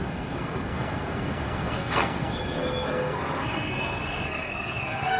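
Heritage passenger carriages rolling along a station platform, their wheels squealing on the rails in high, steady tones from about three and a half seconds in, over a low rumble. A brief hiss about two seconds in.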